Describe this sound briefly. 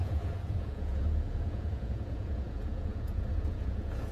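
The diesel engine of an International semi-truck tractor, a MaxxForce 13, running as the truck moves slowly, heard from inside the cab as a steady low rumble.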